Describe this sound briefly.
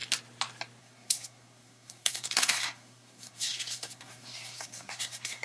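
Paper being handled and pages turned.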